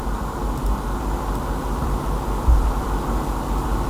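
Steady low hum with faint background noise, no speech: the recording microphone's room and electrical hum.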